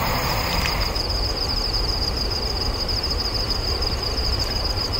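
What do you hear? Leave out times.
Steady high-pitched insect chorus, one unbroken trill, over a low background rumble.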